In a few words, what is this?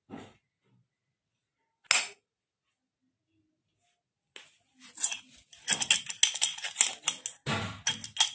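padlock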